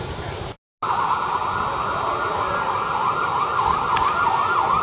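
A siren sounding in a fast, repeating up-and-down yelp. It cuts in suddenly after a brief gap about a second in.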